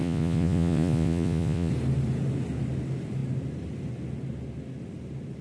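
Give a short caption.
Diesel locomotive hauling a passenger train passes close by at speed.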